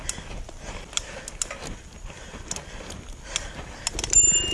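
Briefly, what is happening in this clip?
Bicycle ticking and clicking irregularly over a low rumble of wind on the microphone, ridden up a very steep climb.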